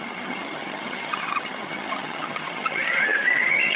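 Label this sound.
bird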